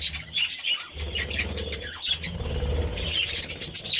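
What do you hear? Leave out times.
A flock of budgerigars chirping and chattering without a break.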